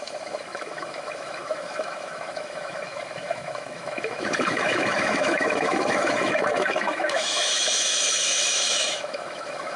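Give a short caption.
Scuba diver breathing through a regulator underwater: short hissing inhalations alternate with longer bursts of bubbling exhalation, a few slow breaths in all.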